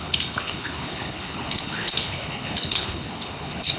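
Scattered light clicks and rustles from hands working a tire plug kit: the metal insertion needle and reamer knocking together while a sticky rubber plug strip is pulled free and handled, ready to be threaded into the needle's eye.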